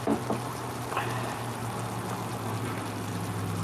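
Chicken biryani masala simmering in a steel pot on a gas stove, under a low steady hum. Two sharp clicks come about a quarter and half a second in, and a lighter one about a second in.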